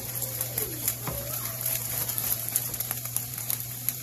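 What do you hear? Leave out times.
Eggs frying in oil in a frying pan, sizzling with a steady fine crackle, over a steady low hum.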